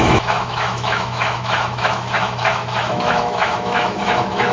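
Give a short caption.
Electrolux top-loading washing machine in its final spin: the motor runs steadily.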